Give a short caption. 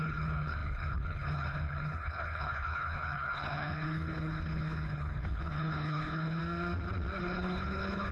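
Vortex ROK 125cc two-stroke kart engine running at race pace, heard from onboard: its pitch climbs as the throttle opens down the straights and drops away when the driver lifts for corners, over and over.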